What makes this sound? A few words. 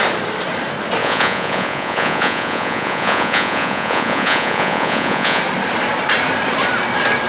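freight train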